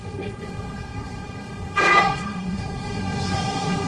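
A passing work van's horn gives one short beep about two seconds in, over the low sound of the van driving by.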